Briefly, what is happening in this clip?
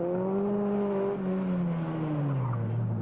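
Racing car engine driven hard, revving up and down over and over.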